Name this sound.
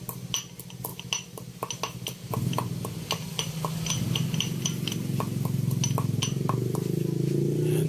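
mortar and pestle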